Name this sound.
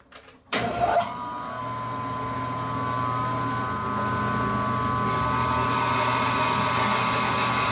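bandsaw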